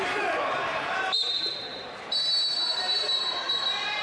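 Voices in a gym, then, about a third of the way in, a long, steady, high-pitched tone starts. Just past halfway it steps up in pitch and gets louder, and it holds to the end.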